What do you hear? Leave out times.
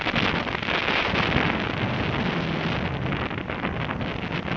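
Airflow rushing over the microphone of a camera on a hang glider in flight.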